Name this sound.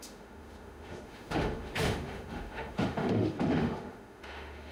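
thumps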